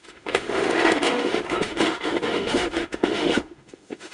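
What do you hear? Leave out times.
Scratching and rubbing in several irregular spells, with small clicks, as the detached paper cone, cloth spider and voice-coil former of an 18-inch speaker are handled.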